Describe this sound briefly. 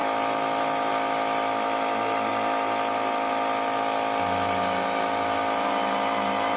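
Hydraulic press running with a steady hum from its motor and pump as the ram presses down.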